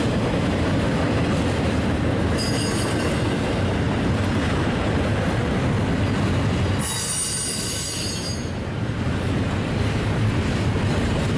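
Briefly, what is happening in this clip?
Union Pacific double-stack intermodal freight cars rolling steadily past, their wheels rumbling on the rails.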